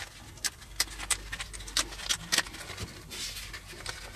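A small stapled plastic parts bag crinkling and crackling as fingers pull it open: a string of sharp, irregular crackles, with a short rustling stretch a little past the middle.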